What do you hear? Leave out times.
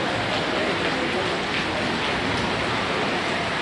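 Steady rushing hiss of water on a flooded street.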